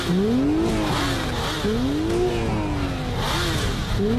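Performance engine revved at the drag-race start line before launch: three throttle blips, each rising in pitch and sinking back, over a steady low idle rumble.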